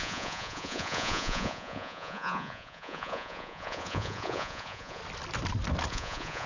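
Water splashing and sloshing, with a few knocks against a boat hull near the end.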